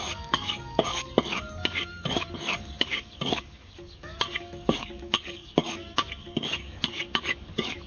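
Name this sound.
wok stirring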